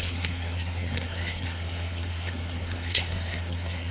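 Gum being chewed with the mouth closed, giving scattered faint wet clicks over a steady low electrical hum.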